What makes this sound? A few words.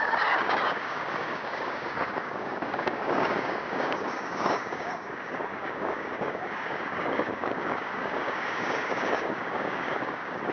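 wind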